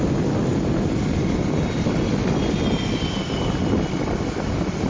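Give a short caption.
Motorcycle riding at highway speed: a steady rush of wind over the microphone mixed with the engine's drone.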